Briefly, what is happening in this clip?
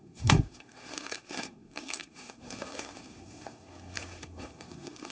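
Thick foam-bead slime being kneaded, stretched and pressed by hand: a run of sticky crackles and pops.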